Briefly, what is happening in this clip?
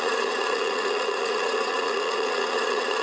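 A 1/14-scale RC tipper truck running with a steady, unchanging mechanical hum made of several fixed tones.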